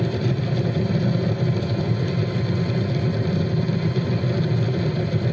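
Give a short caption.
Steady aircraft engine drone heard from inside the aircraft: a continuous low hum with a faint steady whine above it.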